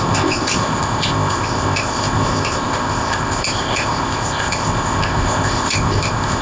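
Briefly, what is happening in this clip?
Marker pen squeaking and tapping in short strokes on a laminated paper chart as words are written.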